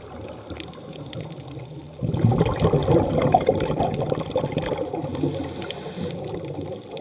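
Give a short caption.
Scuba divers breathing through regulators underwater.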